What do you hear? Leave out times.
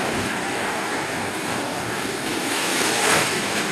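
Small Black Sea waves breaking and washing over the shallows, with splashing as legs wade through the surf.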